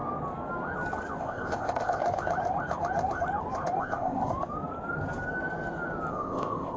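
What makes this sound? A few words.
siren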